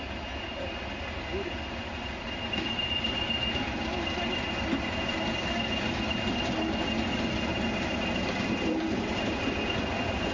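Light-engine convoy of diesel locomotives passing close, class 37 no. 37606 leading and class 20 no. 20308 behind it, their engines running over the rumble of wheels on rail, with a steady high wheel squeal. Louder from about two and a half seconds in as the locomotives draw level.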